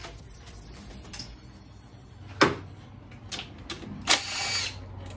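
Hand work in a car's engine bay: scattered clicks and knocks of a tool and parts, with one sharp knock about two and a half seconds in. About a second and a half later a cordless drill-driver runs for about half a second.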